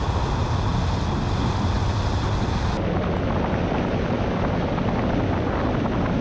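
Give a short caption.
Steady rush of wind buffeting the microphone of a camera mounted on the outside of a moving campervan, mixed with road noise.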